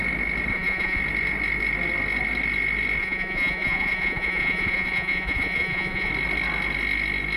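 Vacuum laminating machine and its electric vacuum pump running steadily, with a steady high whine over a low hum, drawing the vacuum while the new glass is pressed onto the phone screen.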